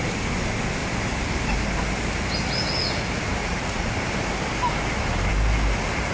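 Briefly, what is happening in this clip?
Waterfowl calling over a steady background hiss.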